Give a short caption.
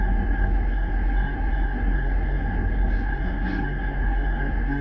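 Electric motor of a radio-controlled model boat running steadily, heard underwater: a constant whine over a low hum, with a few faint ticks.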